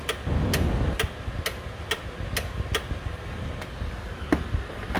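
Steady ticking, sharp clicks about two a second, with a short low rumble about half a second in.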